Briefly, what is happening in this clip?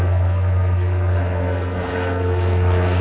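Single-engine Cessna light plane passing low overhead, its piston engine and propeller making a steady low drone.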